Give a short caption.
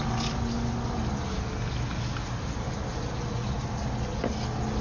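A steady low rumble.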